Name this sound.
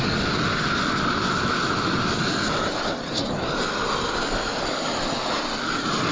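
roofing torch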